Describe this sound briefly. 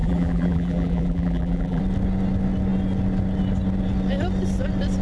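Steady in-cabin drive noise of a car at highway speed: engine and tyre drone with a constant low hum.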